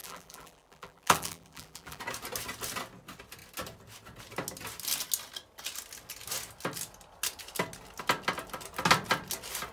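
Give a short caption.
Rolling pizza cutter slicing through a baked pizza on a parchment-lined metal baking tray.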